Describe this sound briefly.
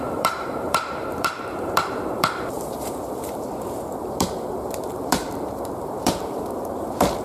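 A hand tool striking wooden poles in a series of sharp knocks.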